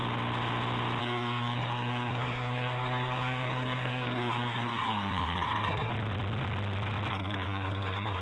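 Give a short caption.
BMW R1200R's boxer twin engine running while riding, very loud and close, with heavy wind and road noise.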